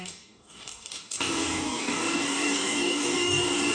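Electric deli meat slicer switched on about one and a half seconds in, its motor and spinning blade running with a steady whine while it cuts thin slices of cured beef.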